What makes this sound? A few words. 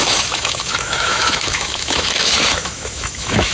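rustling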